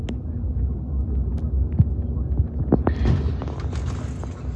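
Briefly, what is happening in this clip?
Low, steady engine and road rumble heard from inside a moving vehicle, with a few sharp clicks or rattles.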